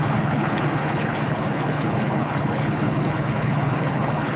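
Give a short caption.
Peterbilt semi truck cruising at highway speed, heard from inside the cab: a steady diesel engine drone under even road and tyre noise.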